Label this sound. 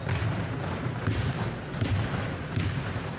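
basketball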